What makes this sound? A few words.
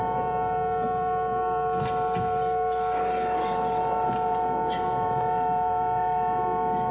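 car horn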